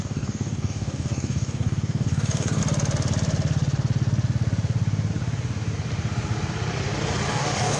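A small engine running with a steady, fast pulsing rumble, getting louder about two and a half seconds in, easing off, then swelling again near the end.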